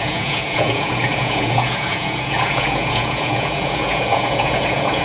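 Tap water running steadily into a sink while water is scooped and splashed onto the face with cupped hands to rinse off cleanser.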